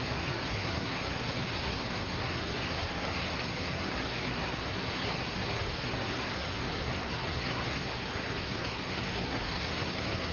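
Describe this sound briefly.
Loud, steady rush of airflow over a camera mounted under the wing of a Cessna 162 Skycatcher in flight, drowning out any engine or propeller sound.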